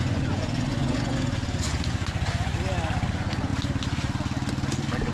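An engine idling steadily close by, with low voices and a few sharp taps over it.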